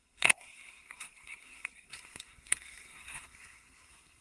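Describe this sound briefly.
Snowboard sliding and turning on packed snow.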